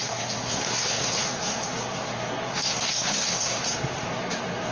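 Persian kittens scampering and batting a toy ball on a vinyl floor: soft pattering and scuffling, with a few light clicks at the start and a busier burst of scuffling about three seconds in.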